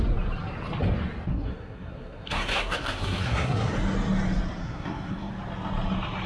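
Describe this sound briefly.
Motor vehicle running with a steady low rumble.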